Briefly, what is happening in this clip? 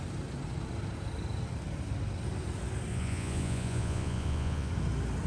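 Steady outdoor street noise of passing road traffic, a continuous low rumble without distinct events.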